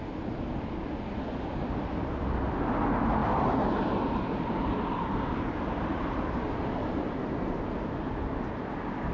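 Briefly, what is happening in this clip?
Road traffic noise: a steady rumble of vehicles.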